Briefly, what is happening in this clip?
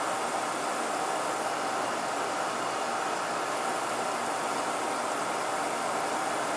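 Kearney & Trecker milling machine running a slow power-fed plunge cut with a large end mill into 1045 chrome-plated steel: a steady machining drone and hiss that holds even throughout.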